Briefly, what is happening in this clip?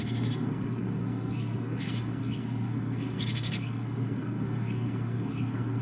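Small songbirds chirping and calling, many short chirps scattered throughout, played from a bird video on a computer's speakers, over a steady low hum.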